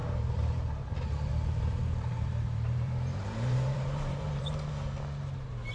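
Engine of a lifted four-wheel-drive SUV running under load as it drives up a snowy trail, its pitch rising a little past three seconds in and then holding steady.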